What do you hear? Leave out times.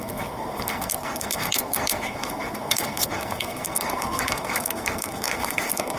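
Many faint, irregular clicks and taps of small plastic case parts and screws being handled as a HackberryPi Zero handheld is taken apart.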